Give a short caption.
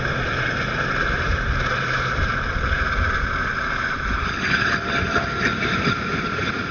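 Helicopter turbine engines and rotors running: a steady high whine over rushing rotor and airflow noise with a low beat.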